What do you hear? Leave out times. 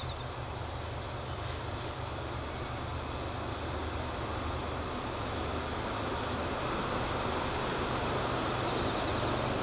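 JR Freight DD51 twin-engine diesel-hydraulic locomotive approaching and passing, its engines running with a steady low drone that grows louder to a peak.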